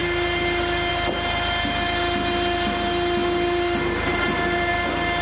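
Stone CNC router's spindle running with a steady whine, its cutter working a stone slab with a rough grinding noise underneath.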